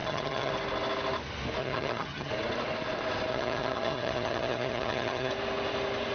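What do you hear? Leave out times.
A fishing boat's engine and machinery running steadily.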